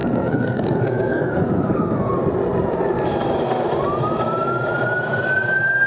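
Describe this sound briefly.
Steady wind and road rush on a bicycle-mounted action camera.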